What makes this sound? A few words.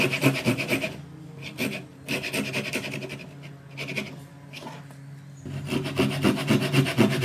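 hand saw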